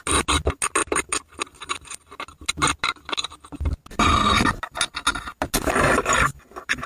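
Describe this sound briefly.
Short edited bursts of metalwork sound.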